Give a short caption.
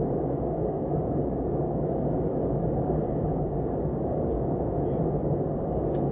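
Steady cabin noise of a McDonnell Douglas MD-88 airliner in flight: airflow over the fuselage and its rear-mounted Pratt & Whitney JT8D turbofans, heard as an even, dull noise from inside the cabin.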